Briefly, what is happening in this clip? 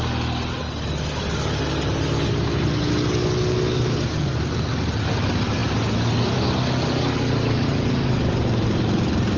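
Motorcycle-with-sidecar and car engines running as the vehicles drive up, with the engine pitch rising and falling.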